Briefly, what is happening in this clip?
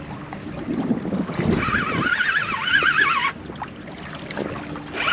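Wind and water around a small boat.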